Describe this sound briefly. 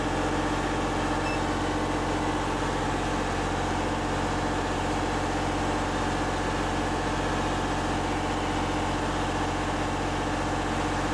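Miller 400D welder generator's diesel engine running steadily, carrying a light load of about 15 amps.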